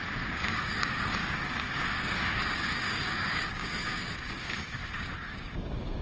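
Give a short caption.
Heavy storm surf breaking on rocks: a steady rushing hiss of waves and spray.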